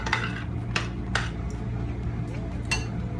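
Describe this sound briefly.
Metal spoons and forks clinking against ceramic plates and bowls while eating: a handful of separate light clicks over a steady low hum.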